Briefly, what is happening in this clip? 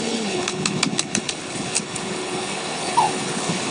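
Machete blows chopping into a felled tree trunk.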